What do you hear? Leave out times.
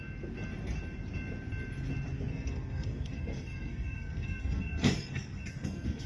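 Freight train cars rolling past at close range: a steady rumble of wheels on rail.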